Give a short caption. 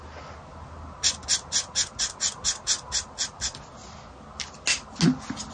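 Marker nib rubbing and scratching on paper.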